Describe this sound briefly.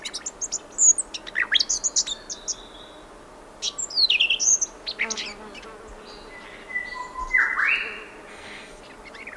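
Brown thornbill singing: bursts of rapid, high twittering notes with quieter gaps between, among a background chorus of other birds including gang-gang cockatoos, a grey shrike-thrush and honeyeaters. Several short harsh, rasping calls are mixed in.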